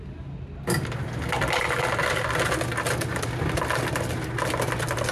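Soda fountain ice dispenser dropping ice cubes down its chute into a paper cup: a dense clatter of cubes that starts about a second in and stops near the end, with a steady low hum under it while it runs.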